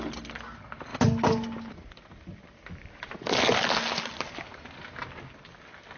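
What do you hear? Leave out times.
A car tyre crushing a series of objects on asphalt.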